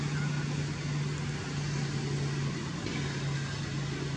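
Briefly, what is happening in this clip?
Steady low hum over a hiss of outdoor background noise.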